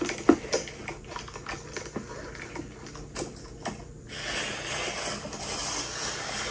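Two smartphones handled on a wooden table: faint scattered taps and clicks, then a soft steady hiss from about four seconds in as one phone is picked up and turned over.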